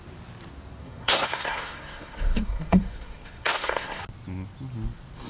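Discraft disc golf basket chains rattling as putted discs hit them, twice: a sharp metallic jangle about a second in that rings and dies away, and a second one about three and a half seconds in.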